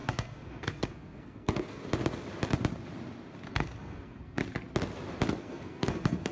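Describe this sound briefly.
Aerial fireworks display: a dense, irregular run of sharp bangs from bursting shells, one after another with hardly a pause.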